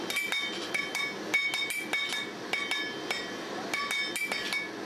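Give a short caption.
Blacksmiths forging red-hot steel on an anvil: sledgehammer and hand-hammer blows landing in quick, uneven succession, each giving a sharp metallic ring. A steady rushing noise runs underneath.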